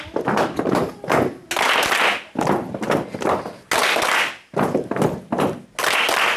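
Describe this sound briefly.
A group of people clapping their hands together in a steady rhythm.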